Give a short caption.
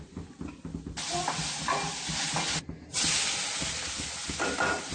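Pieces of magur catfish sizzling in hot oil in a kadai, stirred with a metal spatula that clicks and scrapes against the pan.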